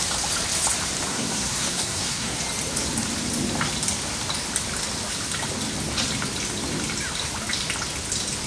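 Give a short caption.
Steady outdoor hiss with many faint, scattered ticks, a patter like light drops falling on foliage.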